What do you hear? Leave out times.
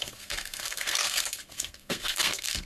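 Plastic wrapping and foil trading-card packs crinkling and rustling as a Panini Contenders Draft box is opened and its packs are pulled out and set down.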